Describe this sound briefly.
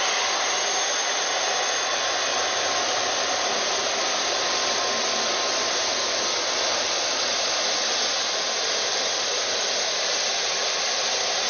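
Airbus A330-243's Rolls-Royce Trent 700 turbofans at taxi power: a steady jet whine and hiss as the airliner taxis past.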